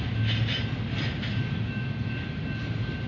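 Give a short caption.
Union Pacific stack train's freight cars rolling past, with a steady rumble of wheels on rail and clickety-clack of wheels over rail joints.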